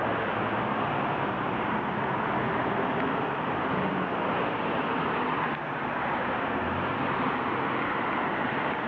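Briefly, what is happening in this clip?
Steady city street noise, a constant wash of road traffic.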